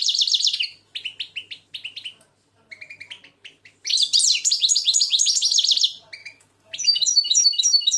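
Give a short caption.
Caged European goldfinch and a goldfinch-hybrid 'mixto' singing against each other.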